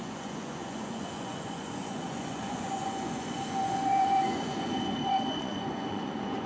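CAF Urbos 3 tram rolling past close by on a tight curve: a rumble of steel wheels on grooved rail, with a high squeal from the wheels on the bend that swells to its loudest about four seconds in.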